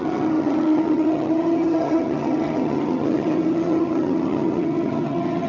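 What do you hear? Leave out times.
Several superbike racing motorcycle engines running at high revs, their pitch rising and falling as they accelerate and back off.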